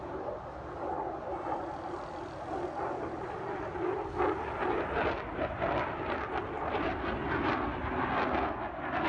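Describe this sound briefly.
Jet noise of an F-16 fighter flying a display overhead: a steady rumble that grows louder and rougher.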